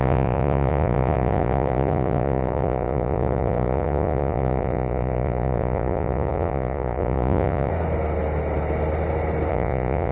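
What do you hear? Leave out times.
Vintage Ski-Doo snowmobile's two-stroke engine running at low, even speed, its pitch dipping and rising a little with the throttle.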